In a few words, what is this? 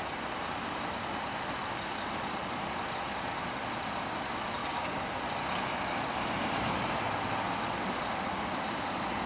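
truck engine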